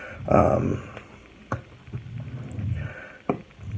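A knife blade and whetstone being handled: a few light, sharp clicks, about three, spaced a second or more apart, over a soft low background.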